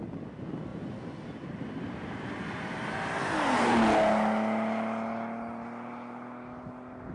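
2010 Ford Taurus SHO's twin-turbo 3.5-litre EcoBoost V6 through a Corsa aftermarket exhaust, driving past. It grows louder on approach, and its pitch drops as it passes about four seconds in. It then leaves a steady exhaust drone that fades as the car pulls away.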